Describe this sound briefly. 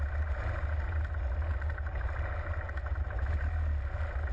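Harley-Davidson Fat Bob's V-twin engine running steadily as the bike rides at low speed, heard from on the motorcycle.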